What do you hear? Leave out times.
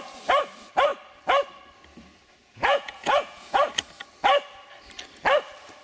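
Finnish Spitz barking at a badger it has brought to bay.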